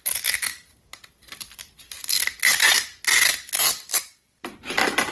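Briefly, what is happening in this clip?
Fabric mop pad of a Neabot NoMo Q11 robot vacuum being peeled off its plastic mop plate.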